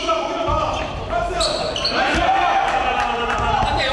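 Basketball game play on a hardwood gym floor: a basketball bouncing, sneakers squeaking and players' voices calling out.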